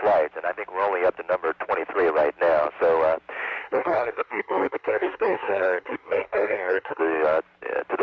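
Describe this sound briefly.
A man speaking without pause over a space-to-ground radio link, the voice thin and telephone-like, with a faint steady hum beneath it.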